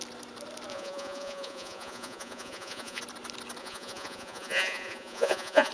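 Hedgehog chewing and smacking on wet tuna: a steady run of small, quick clicks. Near the end comes the loudest sound, a rapid string of short voiced 'ha-ha' pulses at about five a second.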